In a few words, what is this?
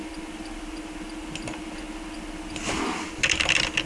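computer clicks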